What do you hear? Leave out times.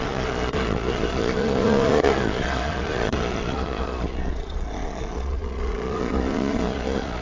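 Yamaha YZ250 two-stroke dirt bike engine revving up and down as it rides a trail.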